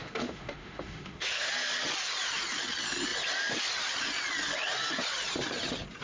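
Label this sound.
electric drill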